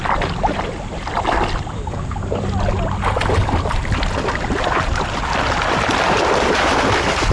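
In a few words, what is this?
dog splashing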